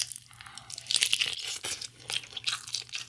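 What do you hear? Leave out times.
Crunching bites into a fried chicken drumstick and chewing.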